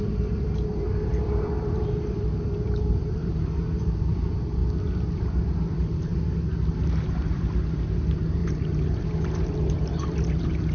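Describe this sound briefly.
Small lake waves lapping and trickling among shoreline rocks, over a steady low engine hum.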